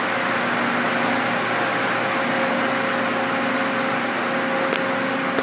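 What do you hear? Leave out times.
A steady, even mechanical hum like a running fan.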